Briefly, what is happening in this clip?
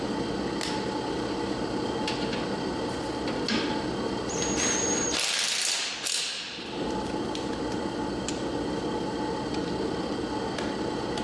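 DeWalt cordless impact driver run in three short bursts, snugging down the exhaust mounting bolts on a 1986 Honda 200X, over a steady background hum.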